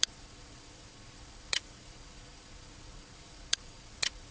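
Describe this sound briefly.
Computer mouse clicking.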